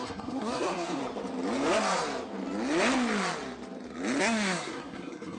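Modified Volkswagen Beetle drag car's engine revved about four times, each rev rising and falling in pitch about a second apart.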